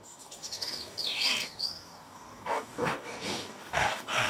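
A golden retriever's breathy play huffs, several short bursts in the second half, after a run of high chirps in the first two seconds.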